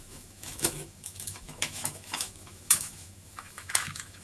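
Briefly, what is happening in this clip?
Hard plastic toy train track pieces clicking, tapping and knocking against each other and the polystyrene packing tray as they are lifted out and set down in a pile.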